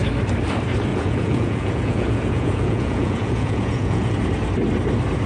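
Engine of a flat pontoon river car ferry running with a steady low drone, with one brief thump a little before the end.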